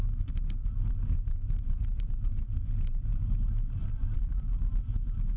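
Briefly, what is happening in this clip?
Vehicle driving fast on a dirt road: a steady low rumble of engine, tyres and wind at the mounted camera, with scattered small ticks throughout.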